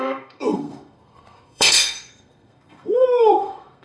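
A man straining through the last rep of EZ-bar curls: a strained groan, then a short falling grunt, then about two seconds in a single sharp metallic clank of the loaded curl bar with a brief ring, followed by a drawn-out gasping exhale.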